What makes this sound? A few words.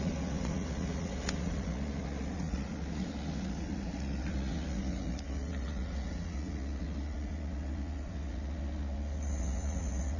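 excavator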